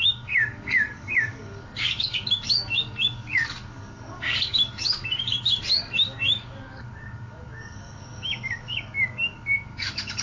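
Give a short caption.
Caged male green leafbird (cucak ijo) singing: bursts of sharp, rapid high notes.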